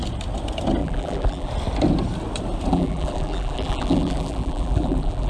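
Rowing boat out on the water, with soft muffled pulses about once a second over a steady low wind rumble on the microphone.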